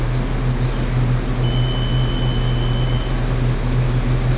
新烏日車站, 烏日區三和里 - At the station platform
At the station platform, Birds call, Station Message Broadcast, The train arrives